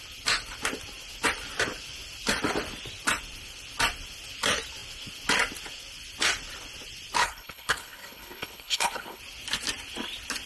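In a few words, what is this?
wood chopping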